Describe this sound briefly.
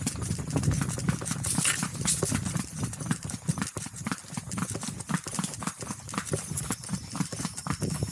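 Horse's hooves clip-clopping steadily on a paved road as it is ridden.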